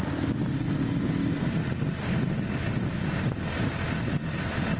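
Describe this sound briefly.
BMW GS motorcycle running steadily at road speed, with wind rushing over the microphone.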